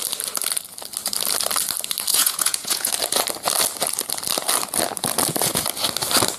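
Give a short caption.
Foil wrapper of a trading card pack crinkling and tearing as it is pulled open by hand: a dense run of sharp crackles.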